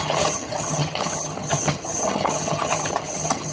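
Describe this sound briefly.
Soft, irregular taps and rustles of crumbled vadai pieces being broken up and dropped by hand from a steel plate into the masala gravy in a kadai.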